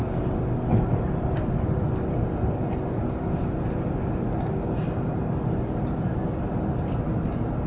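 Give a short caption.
Cabin noise inside an N700-series Shinkansen passenger car pulling into a station: a steady low rumble with a faint steady hum.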